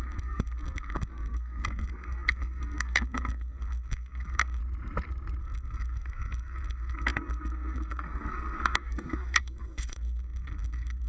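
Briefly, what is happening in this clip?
Mountain bike ridden fast along a dirt forest trail: a steady heavy wind rumble on the action camera's microphone, tyre noise on the dirt, and frequent sharp clicks and rattles from the bike over bumps.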